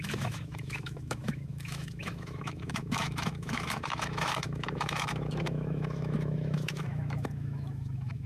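Thin plastic water bottles being handled and squeezed by hand, giving a run of crinkling clicks and crackles that is busiest in the middle, with a few sharp snaps. A steady low hum runs underneath.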